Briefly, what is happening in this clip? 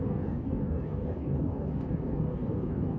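Steady cabin noise inside an Airbus A319: a low, even rumble from its IAE V2500 jet engines and the rushing air, heard from a window seat.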